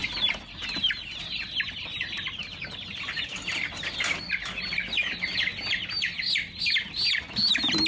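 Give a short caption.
Many baby chicks peeping in brooder cages: a constant chorus of short, high, falling peeps.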